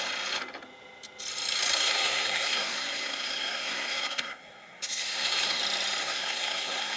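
A gouge cutting a spinning walnut blank on a wood lathe, the bevel riding the surface as it takes off shavings: a steady shaving hiss. The cut stops briefly twice, about a second in and again near the five-second mark.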